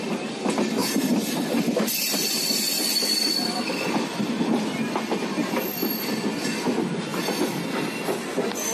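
Express train coach running over station trackwork, heard from inside the coach: a steady rumble of wheels on rail with quick clicks over rail joints and points. A thin wheel squeal rises over it for about a second and a half, starting a little over one and a half seconds in.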